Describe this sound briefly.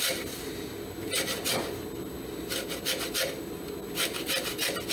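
Orange peel being grated on a handheld stainless-steel rasp grater to take off zest.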